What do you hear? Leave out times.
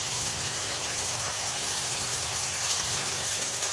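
N-gauge model electric trains running on the layout's track: a steady high whine of the motors with wheel rumble.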